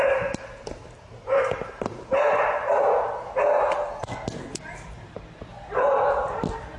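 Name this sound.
dog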